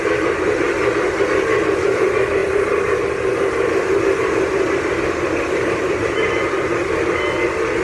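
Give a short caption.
Lionel O scale model train running on the track: a steady whirring rumble of the locomotive and wheels on the rails.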